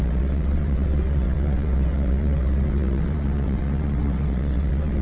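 A steady low machine hum with a deep rumble beneath it, unchanging throughout.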